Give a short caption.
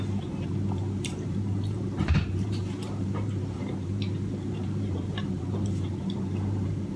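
Close-up eating sounds: wet chewing and lip clicks as steamed fish is picked apart by hand and eaten.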